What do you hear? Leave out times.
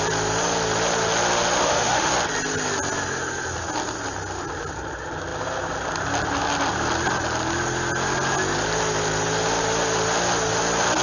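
Dirt-track race car's engine heard from inside the cockpit at racing speed.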